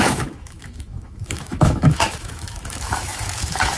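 Clear plastic packaging being handled: a short rustle at first, then a few sharp, separate crinkles.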